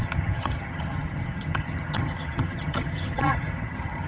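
A child hopping in flip-flops on a concrete sidewalk: a handful of sharp, irregular slaps, the loudest about three seconds in. A low steady rumble runs underneath.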